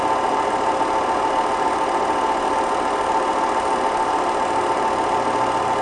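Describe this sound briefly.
Steady mechanical whirring with a constant hum, unchanging throughout, typical of a film projector running during the transfer of silent footage.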